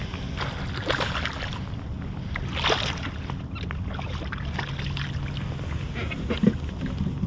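Steady low rumble of water and light wind around a fishing kayak, with a few brief thumps and clicks; the loudest thump comes about two-thirds of the way through.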